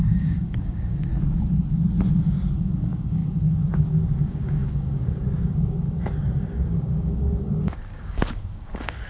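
Wind buffeting the microphone in a low rumble that cuts out suddenly near the end, with a few scattered footstep clicks and crunches on rock and dry brush.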